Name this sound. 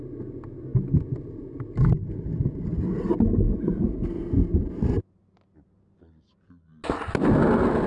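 skateboard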